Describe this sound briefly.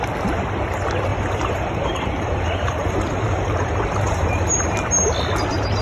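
Steady rush of a fast-flowing stream running over a rocky bed.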